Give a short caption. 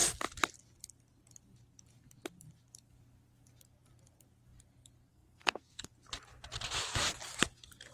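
Close-up eating noises: chewing with scattered clicks and scrapes of a fork on a paper plate, broken by several louder hissing bursts of rustling.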